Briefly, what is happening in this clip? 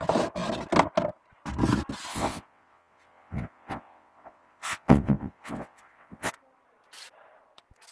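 Handling noises: objects being shifted and the phone rubbing and scraping against a wooden shelf, in irregular bursts with small clicks and knocks between them.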